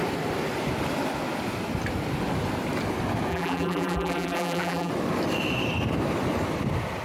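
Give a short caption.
Sea surf washing over a rocky reef shoreline in a steady rush, with some wind on the microphone.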